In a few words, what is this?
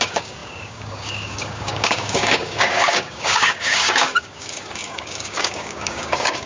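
awning tube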